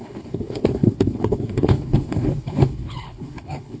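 Glider canopy being pulled down and latched: a quick, irregular run of knocks, clunks and clicks from the canopy frame and its locks.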